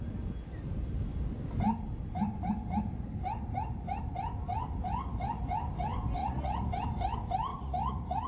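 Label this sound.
siren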